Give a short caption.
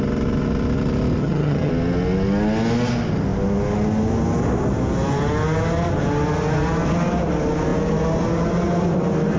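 Motorcycle engine under hard acceleration, its pitch climbing and dropping back again several times as it is run up through the gears, over steady wind rush.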